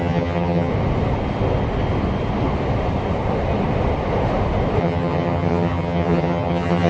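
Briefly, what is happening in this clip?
Running noise of a JR West 223 series 6000-subseries electric train heard from inside the car: a steady rumble of wheels on rail as it crosses a steel truss bridge.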